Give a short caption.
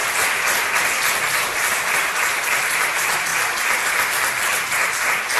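Audience applauding.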